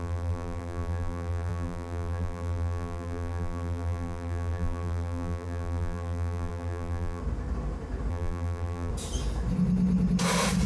Freight Engine, Memorial Park, Houston, TX - Freight Engine
Idling iron beast, doing what it does.
CA14 omnis (spaced)> Sony PCM D50
Harris County, Texas, United States of America